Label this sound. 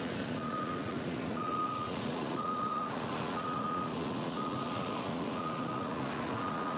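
reversing alarm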